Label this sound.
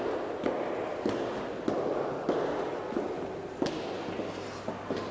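footsteps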